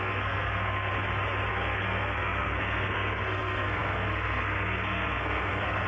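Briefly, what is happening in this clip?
Steady hiss and hum of an open Apollo 11 air-to-ground radio channel.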